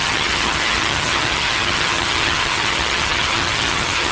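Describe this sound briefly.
Waterfall cascading down rock slabs.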